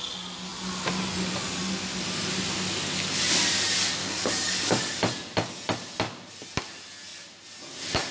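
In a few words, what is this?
TIG welder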